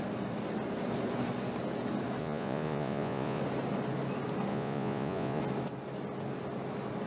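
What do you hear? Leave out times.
2007 Scania K270 city bus's diesel engine droning steadily while the bus is under way, heard from inside the bus, with light rattles.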